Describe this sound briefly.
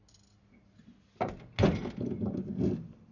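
Lathe chuck being worked off the mounting studs of a mini lathe's spindle flange: a few faint ticks.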